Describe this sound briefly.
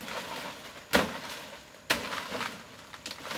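Leaves rustling and twigs and branches snapping as a person pushes through dense jungle undergrowth.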